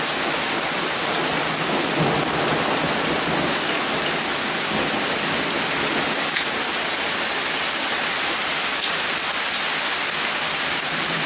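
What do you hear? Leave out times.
Heavy thunderstorm downpour: steady rain pattering on surfaces.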